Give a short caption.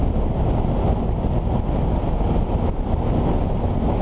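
Steady wind rush over the microphone of a Suzuki GSX-S750 motorcycle riding at a constant cruising speed, with the bike's engine running underneath and no revving or gear changes.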